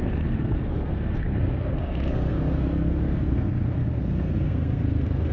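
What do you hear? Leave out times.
Dirt bike engine running steadily while riding, a continuous engine drone with rushing noise over it.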